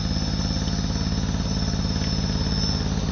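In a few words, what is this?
small engine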